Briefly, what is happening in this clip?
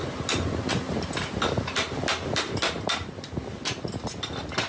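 Hammer blows on a metal piston-casting mould and its pins.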